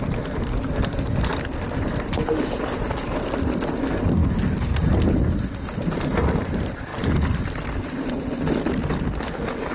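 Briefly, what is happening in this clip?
Wind buffeting the microphone while a bike is ridden over a rough trail, with scattered rattles and knocks from the bike and the ground throughout.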